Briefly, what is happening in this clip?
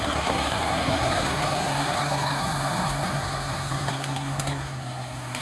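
Fiatagri 180-90 tractor's six-cylinder diesel engine running steadily while pulling a deep plough.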